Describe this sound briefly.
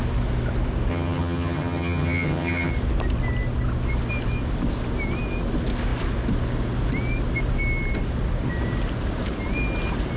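Wind buffeting the microphone and water moving around a kayak.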